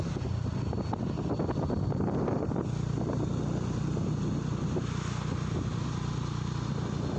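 Motorcycle engine running steadily while riding, heard with wind and road noise on the microphone.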